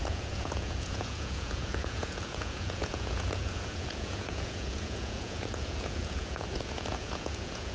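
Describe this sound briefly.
Steady rain falling on a wet paved walkway and road, with many small, sharp drop ticks over an even hiss and a low rumble underneath.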